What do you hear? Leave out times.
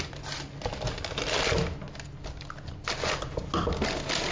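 Tissue paper crinkling and rustling in several bursts as sandals are packed into a cardboard shoe box, with a few handling knocks.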